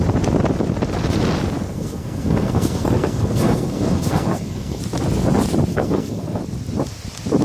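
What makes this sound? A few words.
wind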